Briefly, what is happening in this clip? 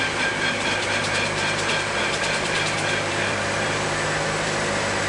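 Circular sawmill running, its power unit droning steadily throughout.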